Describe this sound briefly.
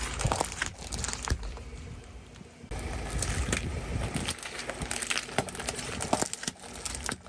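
Car tyre rolling over a row of thin plastic cups packed with water beads, crushing them with a quick run of sharp cracks and crunches.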